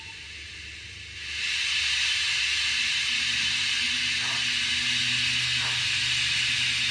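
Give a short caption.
Steam sound of an H0-scale model Renfe steam locomotive setting off: a short whistle.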